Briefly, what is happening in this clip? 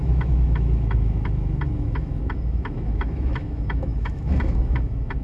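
Heavy truck's diesel engine and road noise heard from inside the cab, a steady low rumble as the truck rolls slowly toward a stop. A fast, faint ticking runs over it for most of the first two-thirds.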